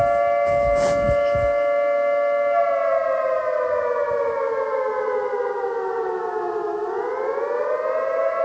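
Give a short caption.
Civil-defence-style siren sounding an alert in long, repeating wails.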